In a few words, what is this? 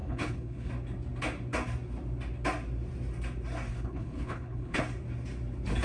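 laundry machine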